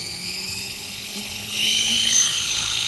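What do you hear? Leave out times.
Align T-Rex 700E electric RC helicopter in aerobatic flight.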